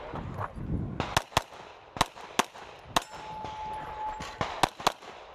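Rapid pistol fire from a SIG P320-based pistol fitted with a Grey Guns Lockwood slide: about ten shots, mostly in quick pairs. The shots begin about a second in, with a short pause in the middle.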